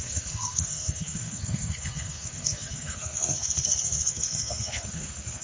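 Steady high insect drone with a few faint bird chirps, and a brief rapid trill about three and a half seconds in, over a low rumble.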